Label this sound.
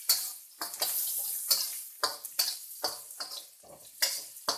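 wok stir-fry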